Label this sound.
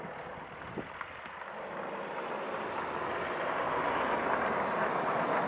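vehicle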